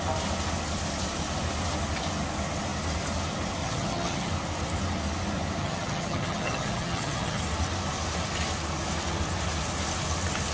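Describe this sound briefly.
Prawns and garlic frying in oil in a stainless steel wok, a steady sizzle over a constant low hum, with a wooden spatula stirring them.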